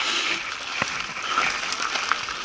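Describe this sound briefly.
Mountain bike tyres rolling over loose gravel: a steady crunching hiss peppered with small clicks of stones.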